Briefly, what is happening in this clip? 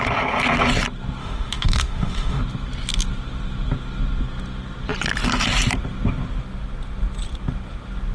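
Leaves and twigs brushing and scraping close against a tree climber's helmet, with metal climbing hardware clinking, in several short bursts as he moves through the crown; a low steady hum runs underneath.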